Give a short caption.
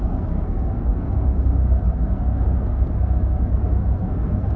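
Road and engine noise inside the cabin of a moving car: a steady low rumble.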